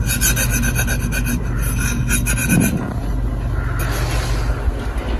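Fingertips and nails rubbing and scratching over the grainy powder-coated surface of a stainless steel water bottle: faint dry scraping, with quick repeated strokes in the first couple of seconds.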